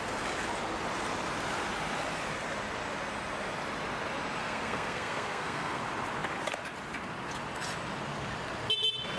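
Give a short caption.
Steady road traffic: cars and buses passing continuously.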